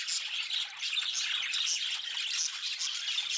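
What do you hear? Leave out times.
A group of budgerigars chattering and squawking continuously, many short calls overlapping.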